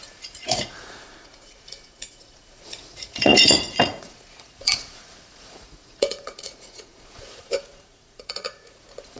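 Scattered metal clinks and knocks of pliers against a Hunter ceiling fan's down rod collar and set screw as the set screw is tightened, the loudest cluster about three and a half seconds in.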